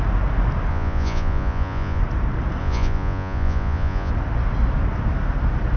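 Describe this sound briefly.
Wind buffeting the camera's microphone in a snowstorm.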